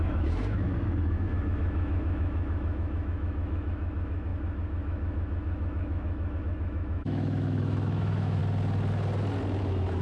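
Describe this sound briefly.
Leopard tank engine starting up and running with an even pulsing beat while exhaust smoke drifts off the engine deck.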